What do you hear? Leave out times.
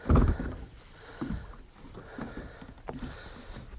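Water sloshing and lapping around a small fishing boat.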